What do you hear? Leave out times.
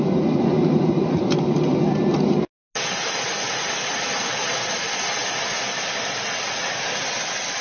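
Steady engine rumble of a Boeing 737 at taxi, heard from inside the passenger cabin.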